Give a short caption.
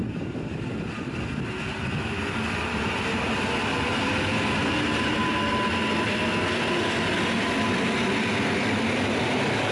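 EN57AKM electric multiple unit pulling out and accelerating past along the platform.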